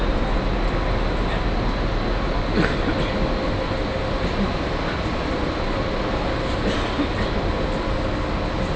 dresden, main station, main hall - dresden main station walk
walk through Dresden main station, crossing various departents: main hall, shop areas, platforms (binaural recording)
7 December 2011